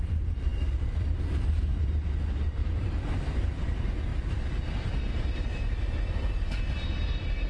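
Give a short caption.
Loaded container wagons of a freight train rolling past close by.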